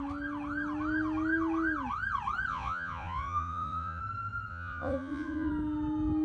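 A police siren wavers quickly, about three times a second, then changes to a slow rising wail about three seconds in. A dog howls along with it in two long, held howls, one at the start and one from about four and a half seconds in.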